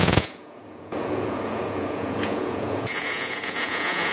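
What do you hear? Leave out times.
Electric arc welding on a steel frame: the arc crackles and sizzles in several separate bursts, the first two short.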